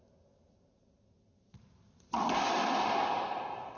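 Racquetball drive serve: a faint tap, then about two seconds in one loud crack of the racquet driving the ball hard into the front wall. It rings through the enclosed court and dies away over about a second and a half.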